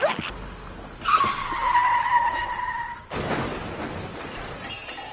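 Tyres squealing in a car skid for about two seconds, a high steady squeal. It cuts off and a sudden loud rushing noise takes over, as the car runs off the road.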